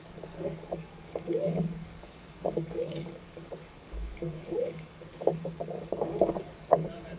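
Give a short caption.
Mechanical rope ascenders and climbing rope in a frog walker ascent.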